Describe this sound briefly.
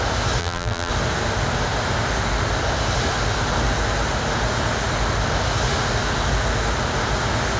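Steady rushing noise with a strong deep rumble, like wind or surf, from the installation's sound.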